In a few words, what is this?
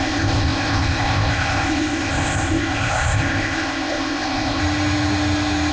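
CNC router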